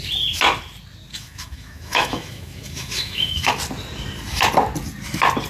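Knife chopping papaya on a wooden cutting board: five sharp single chops, spaced a second or so apart.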